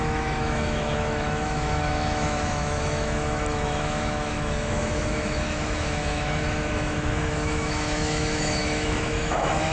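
A steady mechanical drone, like an engine running at a constant speed: a low rumble with a few held tones over it, unchanging throughout.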